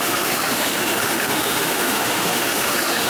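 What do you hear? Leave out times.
Steady trickling stream of running water, with a few short high chirps now and then.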